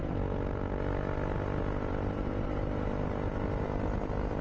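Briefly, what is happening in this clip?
Bajaj Dominar 400's single-cylinder engine running through an Akrapovic-style slip-on muffler, with its catalytic converter replaced by a resonator, accelerating at highway speed. The exhaust note climbs in pitch and drops back sharply several times as the bike pulls.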